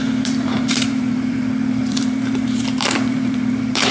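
Thin plastic tear strip being pulled off the seal of an iPad Pro box: a few sharp crackles of plastic, the loudest two near the end, over a steady low hum.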